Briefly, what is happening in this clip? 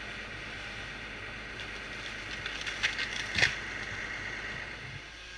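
Footsteps crunching and scraping in snow, coming in three short bunches over a steady hiss.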